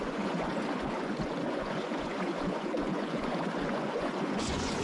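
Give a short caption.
River current rushing over rocks and riffles, a steady wash of water, with a few short, sharper sounds scattered through it.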